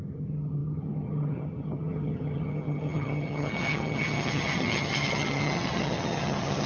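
F-16 fighter's jet engine, growing steadily louder as the jet passes on the runway. A high whine in it falls slightly in pitch.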